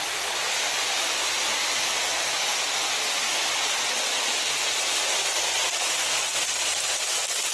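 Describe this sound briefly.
N-gauge model trains, E351 series and E233 series, running on plastic track: a steady rushing rattle of wheels and motors.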